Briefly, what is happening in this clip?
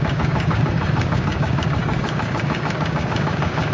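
Single-cylinder diesel engines of two-wheel walking tractors running with a diesel clatter, working through wet paddy mud.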